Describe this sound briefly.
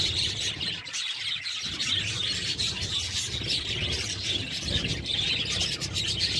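A flock of budgerigars chattering without a break, many birds chirping at once in a dense twittering.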